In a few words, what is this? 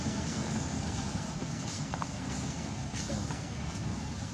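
background noise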